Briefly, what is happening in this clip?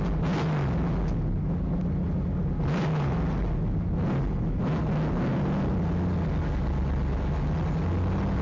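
NASCAR stock car's V8 engine heard from inside the cockpit, very loud as the car accelerates.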